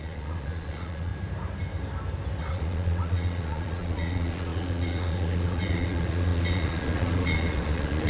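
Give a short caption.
Amtrak Northeast Regional passenger train rolling into the station: a heavy rumble with regular wheel clicks over the rails as the locomotive and cars pass.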